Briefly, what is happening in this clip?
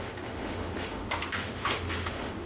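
Philips GC557/30 upright garment steamer running: a steady low hum under a hissy rustle.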